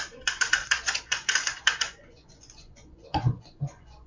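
Metal chain of a 1973 German cuckoo clock rattling and clicking as it is threaded back through the movement by hand: a dense run of small clicks for about two seconds, then two dull knocks a little after three seconds in.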